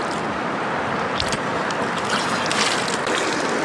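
Shallow mountain river rushing steadily over stones, with a few small splashes as water is scooped up in cupped hands and splashed onto a face.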